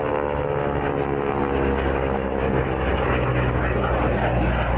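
Piston engines of two propeller warplanes flying past in formation: a steady, droning engine note that turns rougher and noisier about halfway through.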